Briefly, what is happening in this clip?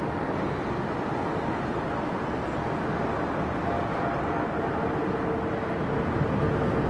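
Boeing 747-400's four jet engines running at low thrust as the airliner turns onto the runway and lines up: a steady, loud jet noise.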